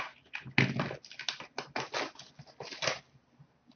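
Foil hockey card pack wrapper being torn open and crinkled by hand. It makes a quick run of short, irregular crackling rustles that die away about three seconds in.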